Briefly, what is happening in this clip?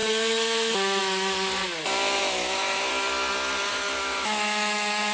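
Small Stihl top-handle two-stroke chainsaw cutting into a wooden log, running at high throttle with its pitch dropping and climbing back several times as the throttle is eased and opened between cuts.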